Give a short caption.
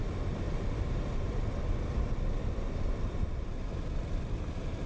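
Suzuki GSX-8S's 776 cc parallel-twin engine running on the road, heard from on the bike.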